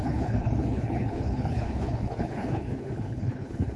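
Steady low engine rumble from a passenger fast ferry's diesel engines as it moves across the harbour.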